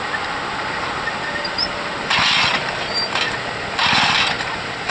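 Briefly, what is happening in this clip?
Jiffy gas ice auger being pull-started.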